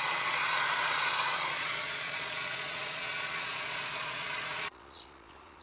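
Hand-held hair dryer blowing steadily, an even rushing of air over a low motor hum, cutting off suddenly about five seconds in.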